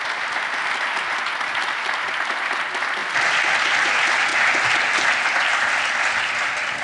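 Audience applauding, the clapping growing louder about three seconds in and fading near the end.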